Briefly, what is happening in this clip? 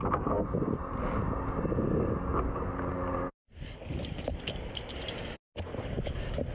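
Wind buffeting the camera microphone, with scattered knocks and rustles of gear being handled in a car trunk.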